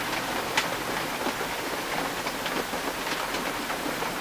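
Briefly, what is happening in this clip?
Steady rain falling on a 1951 Mercury's windshield, an even patter with scattered sharper drop strikes.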